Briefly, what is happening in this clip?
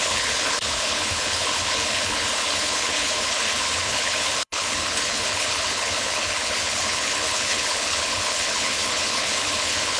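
Mixed vegetables sizzling as they fry in oil in a stainless steel pot, with a utensil clicking and scraping against the pot as they are stirred.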